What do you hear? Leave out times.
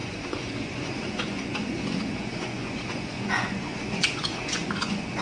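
A person chewing soft, ripe mango slices, faintly, with a few small mouth clicks and smacks.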